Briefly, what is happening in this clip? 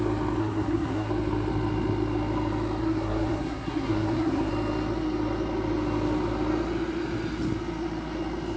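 JCB 3DX backhoe loader's diesel engine running steadily under load while the rear backhoe digs and lifts soil. Its level dips slightly now and then.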